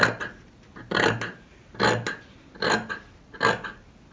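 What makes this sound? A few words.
scissors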